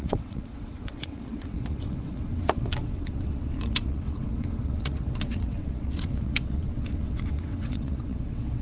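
Sharp plastic and metal clicks from diesel fuel-injector electrical connectors and return-hose clips being worked loose by hand, scattered irregularly over a steady low hum.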